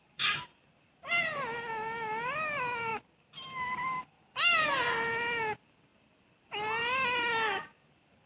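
A kitten meowing repeatedly: five meows, a short one about half a second in, then longer drawn-out calls of one to two seconds each, their pitch wavering up and down.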